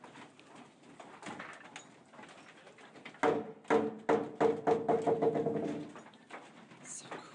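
Wooden machinery of a working oil windmill knocking. A run of heavy rhythmic blows, about three a second, each with a ringing tone, comes a little past the middle and fades after a couple of seconds; lighter scattered knocks fill the rest.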